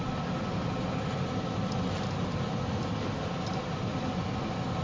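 400-model wood pellet mill running under load, pressing sawdust into pellets: a steady mechanical rattle over a constant hum.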